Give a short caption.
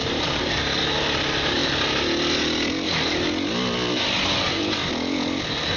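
KTM 350 EXC-F dirt bike's single-cylinder four-stroke engine running under way, its revs rising and falling with throttle and gear changes.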